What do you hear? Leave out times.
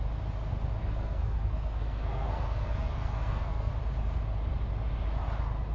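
MAN TGX 470 truck's six-cylinder diesel engine running steadily, heard from inside the cab as a low rumble under a wash of road noise.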